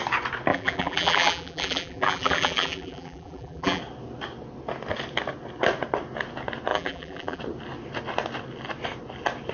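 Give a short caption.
A wrapped trading-card mini-box being handled and opened: irregular crinkling and crackling of the plastic wrap and cardboard, with scattered sharp clicks.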